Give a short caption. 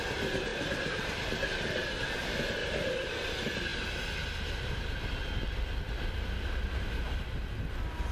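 EP1M electric locomotive and its passenger coaches passing at speed, the wheels rolling and clattering over the rail joints.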